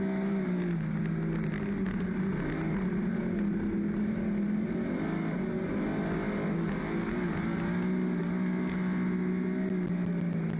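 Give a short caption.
Winged 410 sprint car's V8 engine at racing speed, heard from inside the cockpit.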